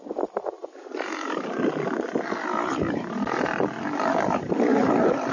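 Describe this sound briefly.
Rough growling from a fight between lions and a leopard as a male lion mauls the leopard.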